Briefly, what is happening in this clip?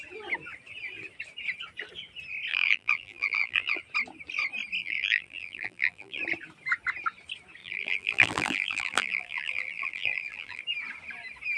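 A flock of 18-day-old broiler chicks peeping and chirping continuously, many high calls overlapping.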